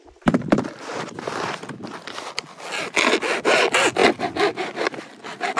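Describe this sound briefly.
Foam packing sheet being cut with a small blade and torn open, rasping and scraping with sharp clicks and rustles. A short rasp comes first.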